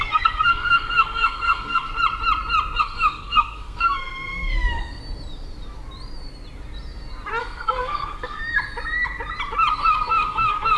At 2am the gulls take over, robbing waste bins and combing every inch for food scraps left by holidaymakers of the day.
I realised too late that my fur covered lavaliers might look like a tasty treat to a hungry gull but luckily they survived.
Watch out for the volume peaks if you are listening with headphones.
England, United Kingdom, 13 July 2021, 02:00